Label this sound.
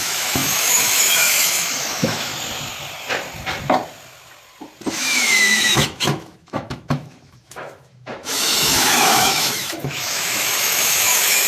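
power drill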